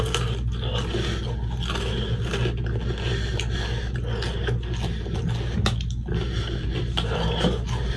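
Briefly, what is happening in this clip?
Close-up biting and chewing of a chocolate-coated ice cream cone: irregular crisp crunches as the chocolate shell and cone break, with a few sharper cracks.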